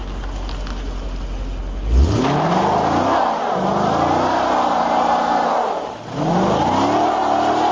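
A V8 muscle car's engine idling low, then revving hard about one and a half seconds in. The revs climb and waver, dip briefly past the middle, and climb again.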